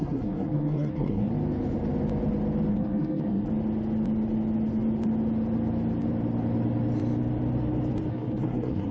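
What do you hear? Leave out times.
Road vehicle's engine and tyre noise heard from inside the cabin: a steady drone whose pitch steps up and down as the vehicle speeds up and slows.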